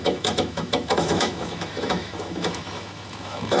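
Light clicks and taps of insulated spade crimp connectors being worked onto their tabs on the inverter's circuit board by hand. There is a quick run of small clicks in the first second and a half, then fainter scattered ones.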